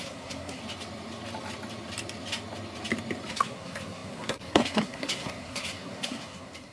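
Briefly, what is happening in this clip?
Plastic baby bottle parts and a bottle steriliser's rack clicking and clattering as they are handled and loaded.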